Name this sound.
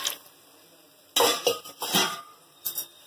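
cooking pot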